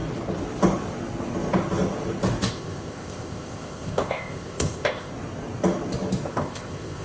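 A utensil stirring in a steel stockpot, clinking against the metal in light, irregular taps, about one or two a second.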